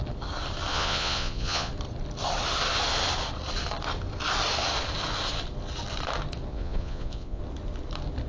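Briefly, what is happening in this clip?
Iron filings being wiped across paper with a cloth.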